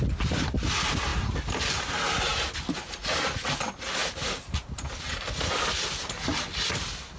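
A wheeled snow shovel's blade scraping over a concrete walk as snow is pushed and tipped off it, in irregular scrapes with knocks in between; the loudest knocks come at the start and near the end.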